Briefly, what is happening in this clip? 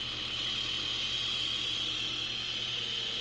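A TC650E MotionCat CNC wood lathe cutting a wooden spindle.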